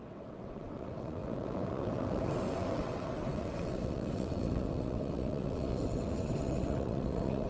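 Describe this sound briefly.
Ocean surf washing and rumbling steadily, with wind buffeting the microphone.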